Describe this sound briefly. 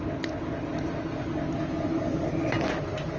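Eating by hand from a steel plate.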